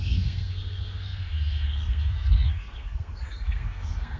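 Songbirds chirping in many short, quick notes that glide up and down, over an uneven low rumble.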